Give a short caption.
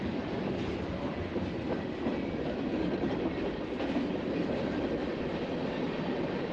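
Freight train cars rolling past at close range: a steady, loud rumble of steel wheels on the rails.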